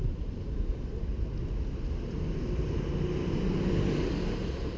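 Steady low rumble of wind buffeting the microphone of a camera on a moving bicycle, over town traffic. About halfway through, a heavier engine hum swells as the bike passes close by a lorry.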